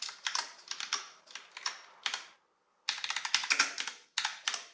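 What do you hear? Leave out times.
Computer keyboard being typed on one-handed.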